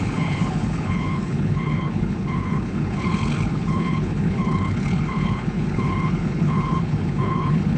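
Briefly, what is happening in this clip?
Truck reversing alarm beeping at a steady, even rate over a continuous low engine rumble.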